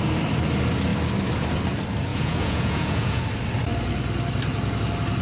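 Truck engine running and tyres on the road, heard from inside the cab as a steady low rumble while the truck drives slowly. A horn note cuts off just as it begins.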